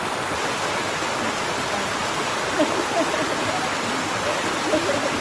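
Mountain stream running over shallow rock ledges and small cascades, a steady rush of water.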